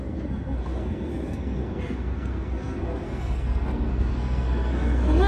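Road traffic noise from a street at night: a steady low rumble that grows louder over the last couple of seconds.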